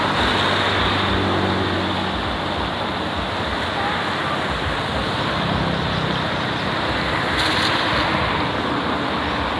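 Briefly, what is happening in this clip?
Steady rush of flowing river water, with wind buffeting the microphone.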